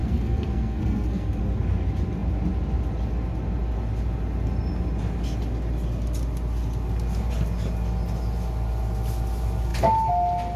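MTR M-Train electric metro train running in along the platform, a steady low rumble with a faint constant whine. Near the end a two-note chime sounds, high note then lower.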